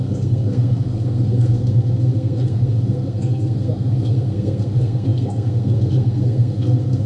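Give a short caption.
Aquarium pump equipment running with a steady low hum, with faint trickling water and small drip-like ticks over it.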